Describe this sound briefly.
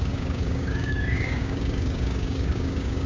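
An engine running steadily, a continuous low rumble with an even hum, with faint voices now and then in the background.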